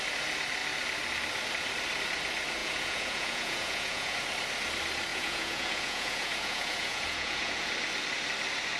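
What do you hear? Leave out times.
Band sawmill running steadily with its blade sawing through a teak log, a dense machine noise with a steady high-pitched whine through it.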